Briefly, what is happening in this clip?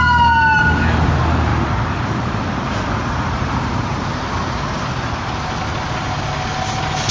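Fire engine siren wailing in a repeating cycle, each wail rising quickly and falling slowly, growing louder as the truck approaches.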